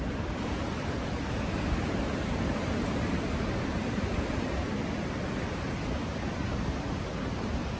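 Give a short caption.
High wind blowing steadily over a mountain ridge, buffeting the microphone with a low rumble.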